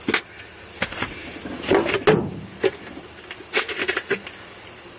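A few scattered clicks and soft knocks of small handling noises in a confined space. The loudest come about two seconds in, with a small cluster about a second and a half later.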